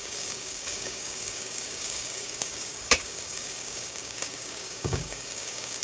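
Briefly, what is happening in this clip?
Slices of beef chuck flap (salchi-sal) sizzling steadily on a barbecue grill.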